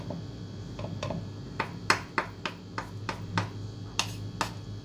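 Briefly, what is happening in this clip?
A cooking utensil clicking and tapping against a pan as fried rice noodles are stirred and tossed.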